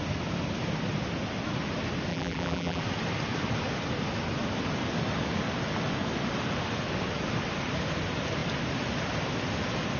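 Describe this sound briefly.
Floodwater rushing and churning in a fast torrent down a street: a steady, loud wash of water noise.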